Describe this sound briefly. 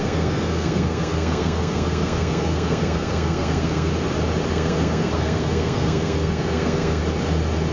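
Steady, loud drone of a seaplane's propeller engines heard inside the cabin during the landing approach and touchdown on water.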